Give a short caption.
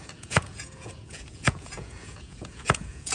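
Flat hoof-paring blade cutting slices of horn from a donkey's hoof.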